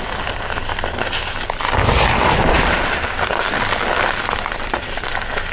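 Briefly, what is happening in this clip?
Reformed gym chalk crushed and crumbled by hand: dry chalk chunks crunching and crackling as they break, with powder and grit sifting through the fingers in a steady stream of small crunches.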